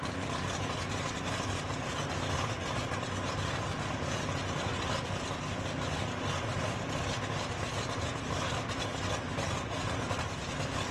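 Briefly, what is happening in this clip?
Drag race car's engine idling steadily, loud and even, without revving.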